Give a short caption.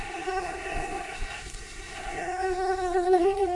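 Mosquito in flight: a steady high-pitched whine from its wingbeats, wavering slightly in pitch and loudness.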